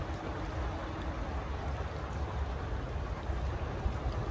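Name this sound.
rain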